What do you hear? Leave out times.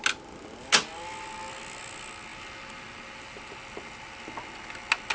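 Sony SL-100 Betamax deck's tape transport: a brief rushing noise.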